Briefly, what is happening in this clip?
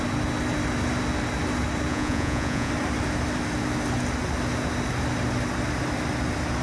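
Twin-motor industrial wet and dry vacuum cleaner running with steady suction through its hose, a loud even rush with a motor hum.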